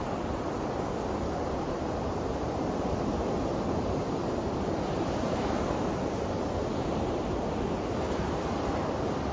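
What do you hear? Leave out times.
Ocean surf breaking and washing up a sandy beach.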